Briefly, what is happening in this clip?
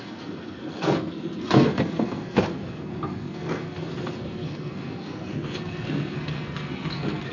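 Alpine coaster sled's wheels rolling along its steel rail track, a steady rumble.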